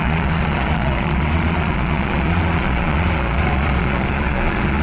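Massey Ferguson 385 tractor's diesel engine running steadily under heavy load, pulling a brick-laden trolley.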